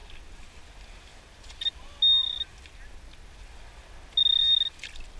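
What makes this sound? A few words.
pinpointer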